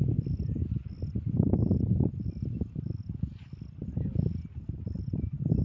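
A cricket chirping steadily, about one and a half short high chirps a second, over a loud, uneven low rumble.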